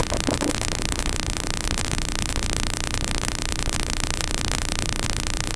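Loud, harsh static-like noise with a rapid, even flutter and no clear pitch.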